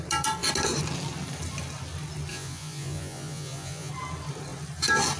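Metal slotted spoon clinking against the cooking pot as cooked biryani rice is scooped: three quick clinks just after the start and one louder knock near the end, over a low steady hum.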